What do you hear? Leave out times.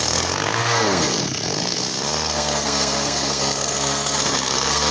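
Komatsu 26 cc two-stroke brush-cutter engine running, its speed stepping up and down. A few times the pitch drops sharply and recovers. The stumbling is typical of a slightly lean carburettor, which the seller says probably just needs a little adjusting.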